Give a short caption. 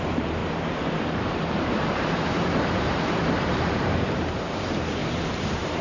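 Rushing whitewater of a class two river rapid in spring flood, heard from a canoe running through it: a steady, loud rush of water.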